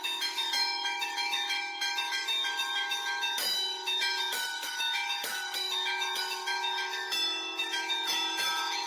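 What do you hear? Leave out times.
A five-bell church peal in D4, cast by Barigozzi in 1952, played by hand as allegrezze: the clappers are struck against the hanging bells from a lever keyboard. Quick strikes follow one another without a break, so the notes overlap in a continuous ringing.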